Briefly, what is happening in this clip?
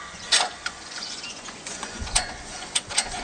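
Irregular metallic clicks, clanks and rattles of a Kubota M59 tractor seat's frame, springs and release cable being handled while a new seat-release cable is fitted under the seat.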